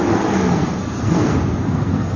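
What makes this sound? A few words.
race truck engine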